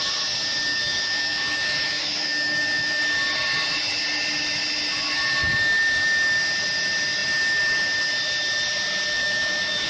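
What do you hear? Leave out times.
Water-cooled 3 kW spindle of a double-head CNC wood router running at speed with a steady high-pitched whine as its bit routes grooves into an MDF panel. Fainter tones come and go as the head moves along the cut.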